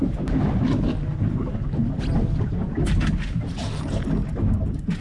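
Steady low rumble of a boat's motor with wind on the microphone, and scattered knocks and scuffs as fish are handled on the fibreglass deck.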